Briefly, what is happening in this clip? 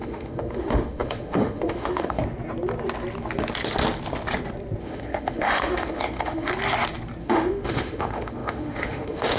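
Sports-card boxes and foil-wrapped card packs being handled: wrappers crinkling, with frequent irregular knocks and clicks as boxes are opened and packs and boxes are set down on a table.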